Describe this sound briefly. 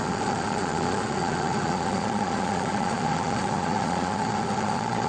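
Cessna 172B's Continental O-300 six-cylinder engine and propeller droning steadily in flight, heard from inside the cabin.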